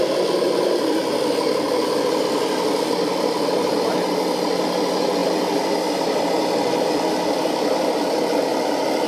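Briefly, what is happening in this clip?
RC model tanks running, their sound units playing a steady simulated tank-engine drone that steps up and down in pitch a few times.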